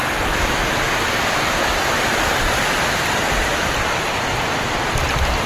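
Steady hiss of shallow seawater washing around the feet and rocks at the shoreline, with wind on the open air.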